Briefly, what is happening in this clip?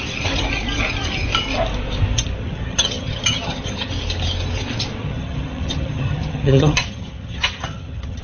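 A metal spoon stirring liquid in a bowl, clinking and scraping against the bowl at irregular intervals.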